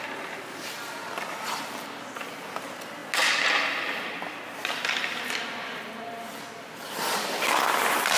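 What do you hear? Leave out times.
Ice skates and goalie leg pads scraping and sliding across the ice in four loud bursts.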